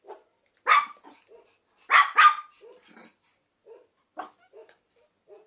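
Very young puppies whimpering in short faint squeaks, with three louder, sharper yaps, one about half a second in and two in quick succession about two seconds in.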